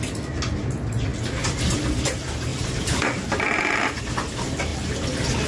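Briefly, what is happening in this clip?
Steady rush of running water, with a few light clicks.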